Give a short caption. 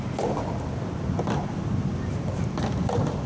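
Soft tennis rally: the soft rubber ball is struck by rackets with sharp pops.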